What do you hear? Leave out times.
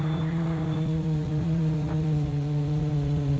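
Quadcopter drone in flight: its motors and propellers make a steady buzzing hum that holds nearly level in pitch.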